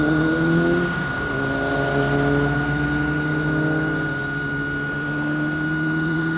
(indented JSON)
{
  "title": "Taczaka, Szczecin, Poland",
  "date": "2010-11-21 16:30:00",
  "description": "At the pedestrian crossing.",
  "latitude": "53.43",
  "longitude": "14.50",
  "altitude": "22",
  "timezone": "Europe/Warsaw"
}